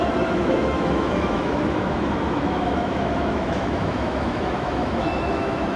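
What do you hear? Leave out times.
Ainokaze Toyama Railway 521 series electric multiple unit running past along the platform: a steady rumble of wheels and traction equipment, with a few faint steady tones over it.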